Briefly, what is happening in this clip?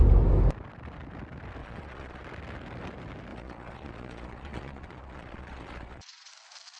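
Car cabin noise while driving at speed: a loud, steady low rumble of tyres and wind.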